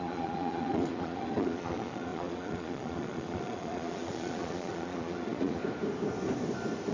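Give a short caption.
Nankai Koya Line electric commuter train running along the station platform: a steady rumble of wheels on rail.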